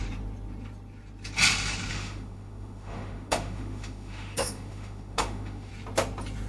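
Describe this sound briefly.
Irregular knocks, clicks and short scraping or rustling sounds of household objects being handled and set down, over a steady low hum.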